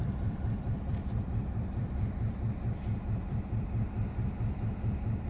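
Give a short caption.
EMD E8 diesel locomotive's twin 12-cylinder 567 engines idling: a steady low diesel rumble with a fast, even throb.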